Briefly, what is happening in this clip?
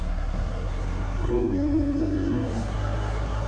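BMW R1250GS boxer-twin engine running at low road speed, picking up a little speed.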